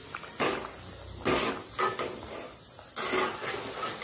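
Bread squares sizzling as they deep-fry in hot oil in a metal kadai, while a metal slotted spoon stirs and lifts them, scraping against the pan in about four short, sharp strokes.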